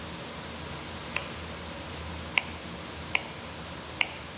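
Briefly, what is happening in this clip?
Kitchen knife chopping green chillies on a plastic cutting board.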